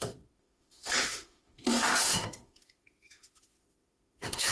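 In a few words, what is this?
knife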